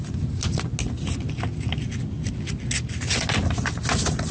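Folded paper pamphlet being unfolded by hand: scattered crisp rustles and crackles of paper, growing busier and louder near the end as it opens out.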